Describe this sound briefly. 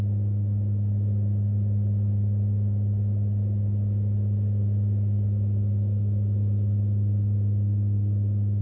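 Cabin drone of a C-130 Hercules in cruise, heard from inside the aircraft.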